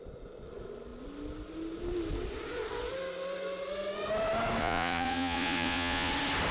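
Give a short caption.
FPV racing quadcopter's ZMX brushless motors and propellers whining.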